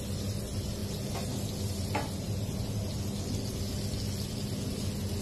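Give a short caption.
Green masala frying in oil on a flat steel griddle, a steady sizzle over a constant low hum.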